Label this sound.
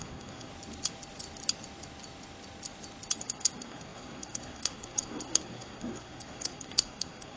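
wristwatch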